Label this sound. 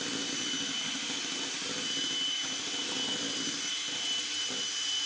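hand mixer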